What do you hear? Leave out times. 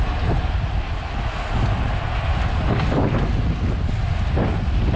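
Wind buffeting the microphone on a moving road bicycle: a loud, steady rushing rumble.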